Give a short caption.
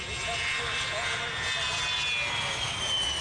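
The twin General Electric TF34 turbofans of an A-10 Thunderbolt II at takeoff power as it lifts off and climbs away.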